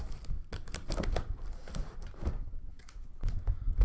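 A large corrugated cardboard shipping box being opened: packing tape ripped along the seam and the flaps pulled apart and folded back, giving a quick run of rips, scrapes and crackles. Dull low bumps come near the end.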